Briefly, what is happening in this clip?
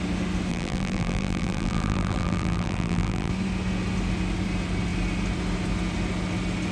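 Farm tractor's engine running steadily under way at an even pitch, heard from inside the cab.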